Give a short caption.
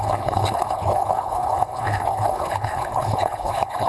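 Downhill mountain bike riding down a dirt and gravel trail: a steady muffled rush of wind and tyre noise with frequent small clattering knocks from the bike over rough ground.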